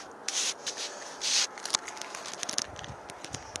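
Handling noise of a phone being turned around in the hand: fingers rubbing and scraping over the microphone, with two short hissy rubs about half a second and one and a half seconds in, and scattered small clicks.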